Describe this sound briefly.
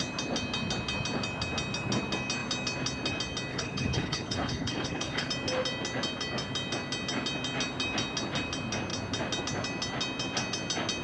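Steam locomotive No. 18 working slowly past with its passenger train: an even, unbroken run of exhaust beats and the clatter of running gear and coach wheels on the rails.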